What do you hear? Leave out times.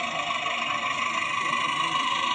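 Steady background noise, an even hiss with no distinct events.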